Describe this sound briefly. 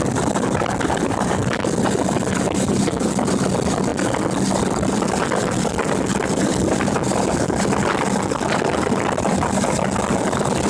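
Motorcycle cruising at a steady highway speed: a steady engine hum under loud, even wind and road noise.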